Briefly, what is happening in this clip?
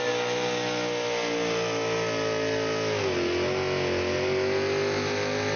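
V8 hot rod pulling tractor engine running hard under load during a pull.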